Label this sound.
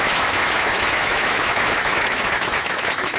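crowd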